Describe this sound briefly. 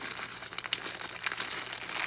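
Plastic zip bag holding newspaper and soil crinkling and crackling steadily as it is handled and filled with soil.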